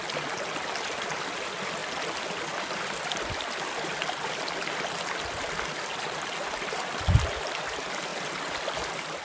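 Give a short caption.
Mountain stream running steadily over stones between snow banks, a continuous even rush of water.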